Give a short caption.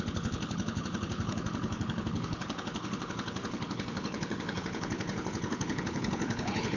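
A small engine running steadily with a fast, even rattle.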